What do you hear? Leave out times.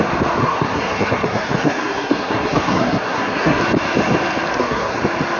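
Jet engines of a Boeing 737-800 freighter running with a steady roar, broken by many irregular sharp pops and carrying a faint steady tone.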